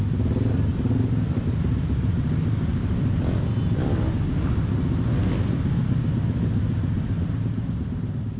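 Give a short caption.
Level-crossing warning alarm sounding an alternating two-note tone over the low rumble of a passing train.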